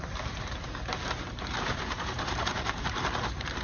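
A bag of vermiculite being tipped into a planter: the bag rustling and the loose vermiculite pattering down in a light, crackly stream.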